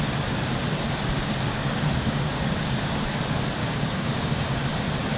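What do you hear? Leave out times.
Small forest waterfall cascading over rocks into a shallow pool: a steady rush of falling water, even throughout.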